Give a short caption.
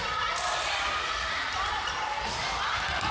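A ball bouncing and thudding on a sports-hall floor during a children's ball game.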